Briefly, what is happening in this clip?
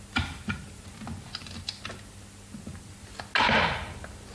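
Irregular clicks and light knocks of the metal casing parts of a Brose e-bike motor being handled and fitted together as the cover is seated onto the housing.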